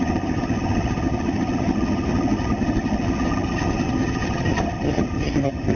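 Midget race car engine heard from its own onboard camera, running hard on a dirt oval. Near the end the engine note dips and its pitch rises and falls several times.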